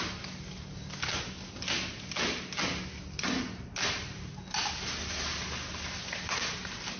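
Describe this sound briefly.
Bubble-wrap packaging being cut and pulled off, rustling and crackling in about a dozen short bursts, over a faint steady low hum.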